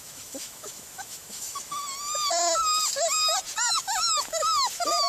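Young border collie puppy whimpering: a run of short, high, whiny cries that bend in pitch, two or three a second, starting about two seconds in and growing louder.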